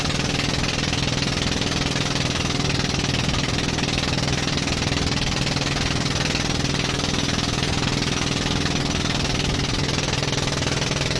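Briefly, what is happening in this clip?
Outrigger boat's inboard engine running steadily under way, with a constant wash of water and spray against the hull and outrigger floats.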